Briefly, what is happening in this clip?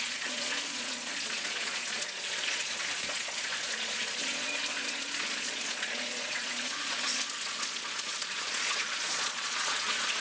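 Chicken pieces shallow-frying in hot oil in a frying pan: a steady, dense sizzle full of fine crackles.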